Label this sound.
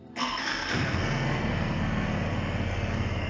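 motorcycle engine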